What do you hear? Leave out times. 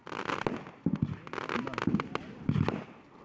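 Fireworks going off: a string of sharp bangs, some in quick twos and threes, with bursts of crackling hiss between them.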